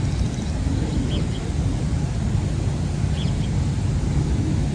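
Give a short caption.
Open-air ambience: a steady low wind rumble on the microphone.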